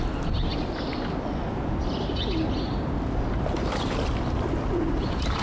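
Wind rumbling on the microphone, with faint high bird chirps twice, about half a second in and again around two seconds in.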